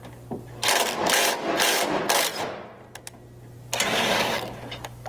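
Cordless impact with a 9/16 socket on an extension running in two short bursts, about a second in and again about four seconds in, backing a 3/8 thread-cutting bolt out a little from the frame bracket.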